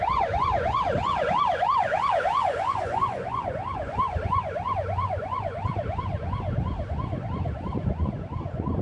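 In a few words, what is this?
fire engine siren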